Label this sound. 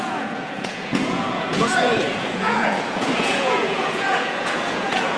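dodgeball game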